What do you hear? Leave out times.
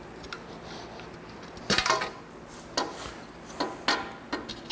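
Hammer tapping on the steel plate on a Case tractor's diesel engine block.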